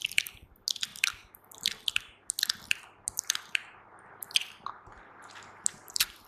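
Wet mouth sounds made right against a microphone: fast, irregular lip smacks and tongue clicks in quick clusters, with a short lull about five and a half seconds in.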